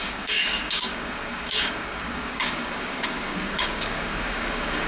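Small spoon stirring soup in a stainless steel pot, clinking against the side of the pot about six times at uneven intervals.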